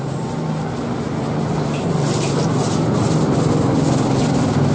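A motor vehicle engine running and growing steadily louder as it approaches.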